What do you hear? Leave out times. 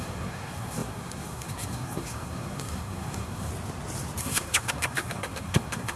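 Backyard outdoor ambience.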